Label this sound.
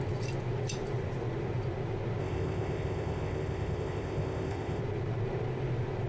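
room hum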